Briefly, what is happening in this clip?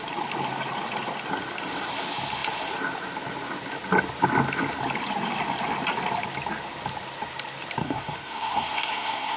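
Scuba diver breathing through a regulator underwater.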